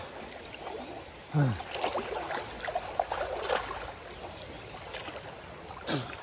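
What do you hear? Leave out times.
Stream water flowing steadily while a man wading through it sloshes and splashes.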